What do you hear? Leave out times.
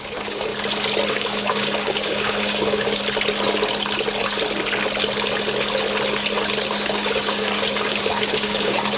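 Water from hydroponic outflow pipes pouring and splashing into a reservoir through a stainless mesh filter, with a steady low hum underneath.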